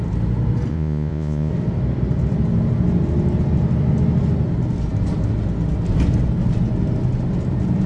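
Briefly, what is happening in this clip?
Articulated Mercedes-Benz Citaro city bus heard from inside the cabin while driving.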